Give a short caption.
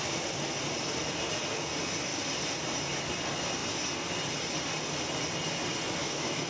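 Twin jet engines of a Super Hornet fighter running on a carrier catapult with a steady high whine.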